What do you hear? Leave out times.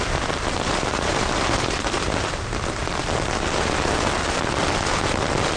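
Rain falling steadily on a nylon tent rain fly, heard from inside the closed tent, swelling and easing a little.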